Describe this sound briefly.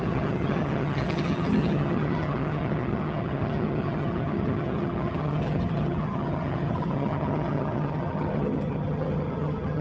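Cabin sound of a BMC Procity city bus under way, its Cummins ISB turbo diesel and automatic gearbox running with a steady low drone.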